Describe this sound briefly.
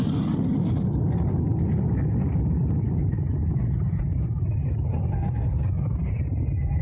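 Jet engine of a Thunderbirds F-16 Fighting Falcon: a loud, steady low rumble, recorded on a cell phone.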